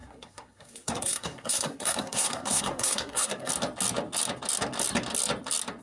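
Ratchet socket wrench clicking rapidly, about five clicks a second, starting about a second in.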